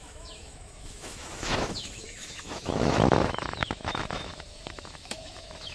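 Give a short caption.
Feet sloshing and squelching in shallow mud and water.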